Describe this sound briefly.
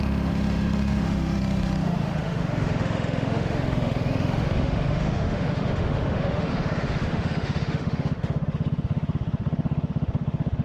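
Small gasoline engine of a motorized drift trike running hard, its revs rising and falling as it drifts, over a steady rushing noise.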